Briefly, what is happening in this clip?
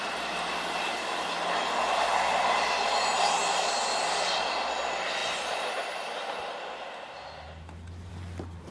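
A Class 158 diesel multiple unit running along the line, its wheel and rail noise swelling briefly.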